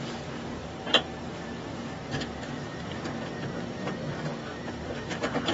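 Small metal clicks and taps of a bolt and nut being handled and fitted to a slotted metal pedal bar: one sharp click about half a second in, a few faint ticks, then a quick run of clicks near the end.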